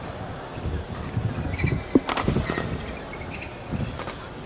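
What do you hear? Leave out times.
Badminton rally.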